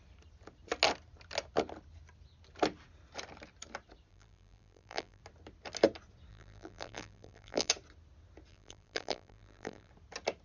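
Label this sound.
model train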